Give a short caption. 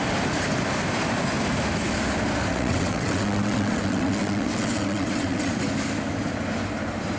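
Loaded tank wagons of a freight train rolling past, wheels rumbling and clattering on the rails.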